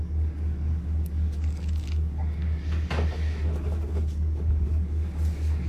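A pen scratching on paper, crossing out a written price and writing a new one, in a few short strokes. Under it runs a steady low hum with an even pulse.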